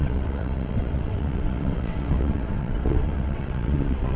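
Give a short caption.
Indian Railways passenger train running on the rails, heard from inside the coach through an open window.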